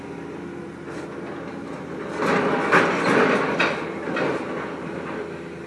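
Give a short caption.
MAIT HR130 rotary drilling rig at work. Its engine runs steadily under a string of metallic clanks and knocks from the drilling bucket and kelly bar.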